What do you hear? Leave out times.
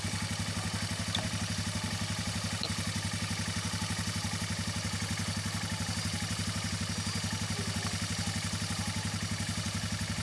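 ATV engine running at a steady low idle, an even hum with no revving.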